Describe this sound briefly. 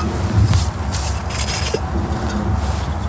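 A glass wine bottle being handled.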